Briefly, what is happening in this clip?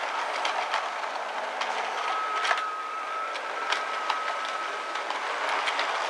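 Model railway train, a Class 90 locomotive with its coaches, running along the track: a steady whirring hiss with frequent sharp clicks, growing louder as it comes closer.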